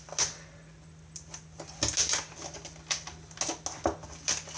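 Scattered light clicks and taps of a bamboo kebab stick and hands on a tabletop as the stick is laid across a strip of tape and pressed down. The sharpest clicks come about half a second in and around two seconds in.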